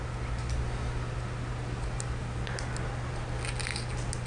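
Light clicks and taps of small differential parts being handled as a gear is worked out of a Traxxas X-Maxx differential: a few scattered clicks, with a short cluster about three and a half seconds in, over a steady low hum.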